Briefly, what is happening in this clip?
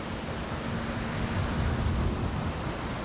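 Wind buffeting the microphone.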